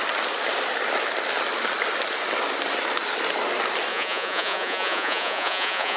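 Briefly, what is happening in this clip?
Audience applauding steadily, a dense even clapping of many hands.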